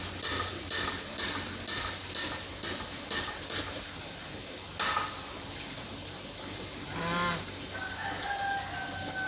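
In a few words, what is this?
clicks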